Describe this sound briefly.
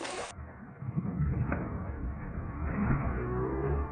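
Children splashing in a swimming pool: a hissy wash of splashing water.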